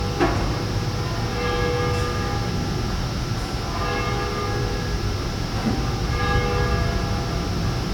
Ascolto il tuo cuore, città. I listen to your heart, city. Several chapters **SCROLL DOWN FOR ALL RECORDINGS** - Round noon with plane, howling dog and bells in the time of COVID19 Soundscape
"Round noon with plane, howling dog and bells in the time of COVID19" Soundscape
Chapter CXXVIII of Ascolto il tuo cuore, città. I listen to your heart, city
Thursday, August 27th, 2020. Fixed position on an internal terrace at San Salvario district Turin five months and seventeen days after the first soundwalk (March 10th) during the night of closure by the law of all the public places due to the epidemic of COVID19.
Start at 11:49 a.m. end at 00:11 p.m. duration of recording 30'00''